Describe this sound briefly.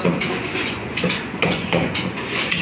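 Two heavy meat cleavers chopping mutton and bone on wooden chopping blocks.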